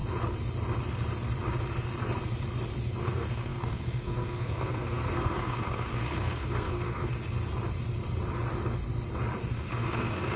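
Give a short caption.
Brazing torch flame burning steadily, a hiss over a low rumble, as copper refrigerant lines are brazed onto a replacement compressor's stubs.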